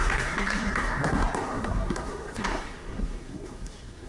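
Audience applause in a concert hall dying away over about three seconds, thinning to a few scattered claps.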